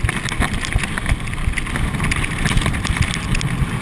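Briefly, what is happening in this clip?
Mountain bike riding fast over rocky gravel singletrack, heard from a GoPro on the rider: wind buffeting the microphone over the rumble of tyres on loose gravel, with a constant run of small rattles and knocks from the bike over the rocks.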